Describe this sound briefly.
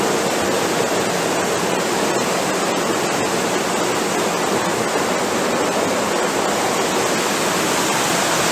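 River rapids: whitewater rushing over boulders and bedrock close by, a steady, loud rush of water.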